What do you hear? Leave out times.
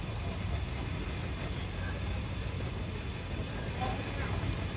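Steady low rumble of vehicle engines as motorized parade floats and escort cars move slowly along the street.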